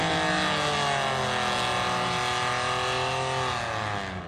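A drag-racing street car's engine at full throttle on the strip, its note rising and dipping in pitch, then fading out about four seconds in. It has an unusual tone that a spectator likens to a mix of a rotary and a V6, and he takes the engine for a V6.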